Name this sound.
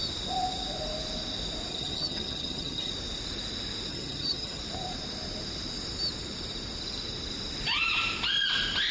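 owlet-nightjar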